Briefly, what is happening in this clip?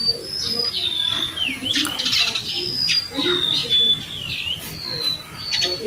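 A bird chirping.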